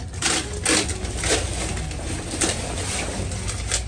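Footsteps and phone handling noise while walking on carpet: a few irregular clicks and scuffs over a low room hum, the loudest about a second in.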